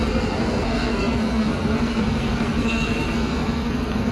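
Diesel engine of a large coach bus running close by: a steady low rumble with an even hum.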